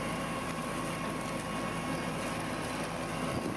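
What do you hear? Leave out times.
Heavy machinery running steadily under load, with a constant high whine over the engine.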